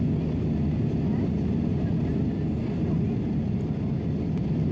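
Steady low roar inside the cabin of an Airbus A320 climbing after takeoff: jet engine and airflow noise heard from a window seat over the wing.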